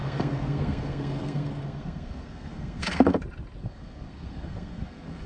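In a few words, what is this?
trolling motor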